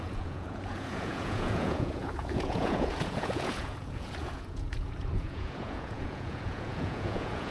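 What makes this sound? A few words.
waves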